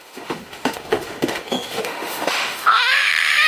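Scattered knocks and clicks of people scuffling in a small room, then a high-pitched vocal squeal from about two and a half seconds in.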